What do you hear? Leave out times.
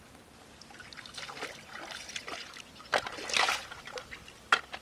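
Shallow river water splashing and trickling around wading hands.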